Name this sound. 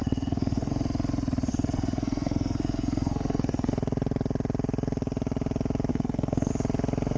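motorcycle engine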